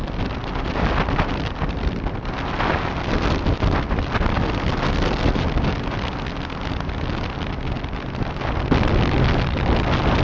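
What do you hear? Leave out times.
Heavy wind buffeting on the microphone of a moving Triumph Street Triple motorcycle, with the engine's steady drone underneath.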